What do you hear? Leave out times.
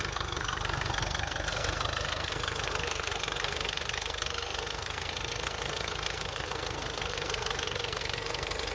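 1946 Fordson Major E27N's 4.4-litre four-cylinder side-valve petrol/TVO engine running steadily under load, pulling a mounted plough through the ground.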